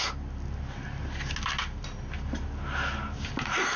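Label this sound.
breathing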